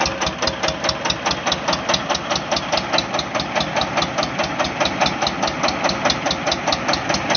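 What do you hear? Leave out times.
Yanmar TS230R single-cylinder diesel engine running steadily with an even knocking beat, turning the V-belts and pulleys of a rice milling machine.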